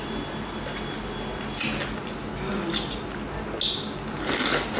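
Close-miked eating of saucy seafood: a few sharp clicks of chopsticks against the plate, then slurping and sucking as she takes a bite near the end.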